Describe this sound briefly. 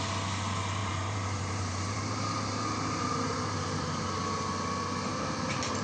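Hitachi long-reach excavator running steadily, its diesel engine and hydraulics working as the machine swings and lifts its long boom and arm.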